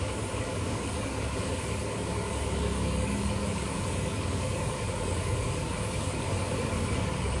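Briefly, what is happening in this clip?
Steady mechanical running of the motor that spins an alloy wheel on its stand, with the hiss of an air spray gun painting the turning wheel.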